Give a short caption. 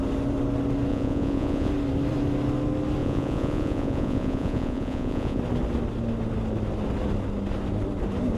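BMW sport motorcycle's engine running steadily at cruising speed, with wind and road noise. Its pitch climbs slowly.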